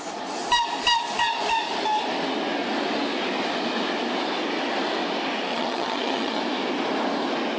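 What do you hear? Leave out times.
Freight train of empty stake wagons passing close by.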